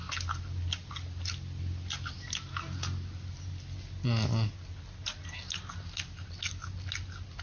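A person chewing grilled shrimp close to the microphone: irregular small crunching clicks.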